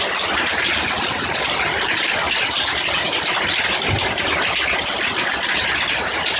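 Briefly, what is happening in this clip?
Heavy rain pouring down in a steady dense hiss, with water streaming off the edge of a balcony overhead.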